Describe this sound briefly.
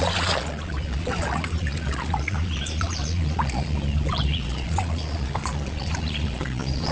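Wind rumbling on the microphone and small waves lapping against the rocky shore.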